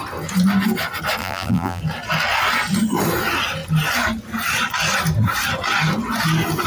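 Nozzle of a squeeze bottle of liquid craft glue dragged across cardstock as lines of glue are drawn on it: a scraping rub in repeated strokes, about two a second, getting louder about two seconds in.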